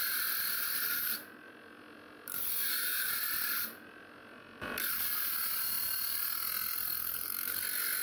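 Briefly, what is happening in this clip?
Homemade 775 DC motor angle grinder's disc grinding the edge of a rusted steel knife blade to sharpen it: a loud, steady grinding hiss of metal on the disc.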